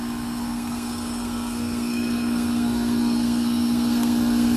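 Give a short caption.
Outdoor central air-conditioner condenser unit running: a steady hum with the rush of its top fan.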